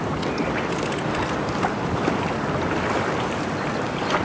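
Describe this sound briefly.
Steady outdoor noise of water and breeze.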